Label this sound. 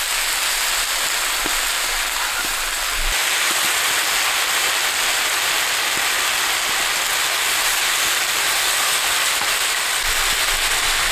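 frying food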